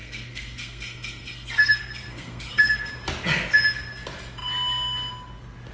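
Workout interval timer counting down: three short high beeps about a second apart, then one longer, lower beep marking the end of the interval. A soft thud falls between the second and third beeps.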